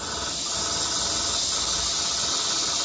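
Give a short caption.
Airbrush spraying primer.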